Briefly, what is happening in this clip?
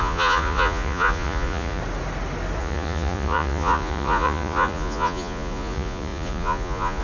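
A bird giving short nasal calls in quick runs of several notes.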